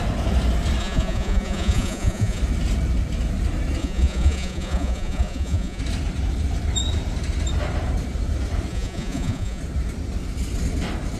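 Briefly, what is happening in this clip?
Freight train cars, covered hoppers and tank cars, rolling past at close range: a steady low rumble of steel wheels on rail, with scattered clicks and clanks as wheels cross rail joints.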